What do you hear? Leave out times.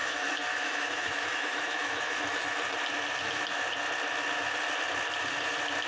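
Electric meat grinder running without a break, its auger grinding puffed-rice cake into crumbs: a steady motor whine over a continuous rattling grind.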